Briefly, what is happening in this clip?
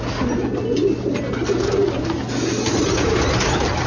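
Racing pigeons cooing, many calls overlapping one another without a break, with scattered sharp clicks and taps and a steady low hum underneath.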